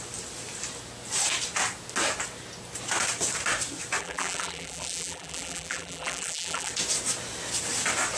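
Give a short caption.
A dog moving about and sniffing.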